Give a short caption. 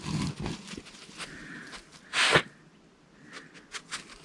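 A dog panting and sniffing close to the microphone.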